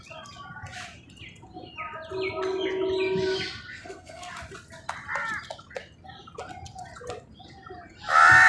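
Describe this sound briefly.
House crows cawing at intervals while feeding.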